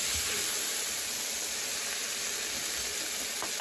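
A large wok of stir-fried bean sprouts and glass noodles sizzling with a steady hiss as it is dished out, with a couple of light spatula clicks near the end.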